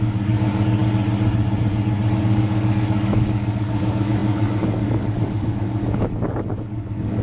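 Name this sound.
engine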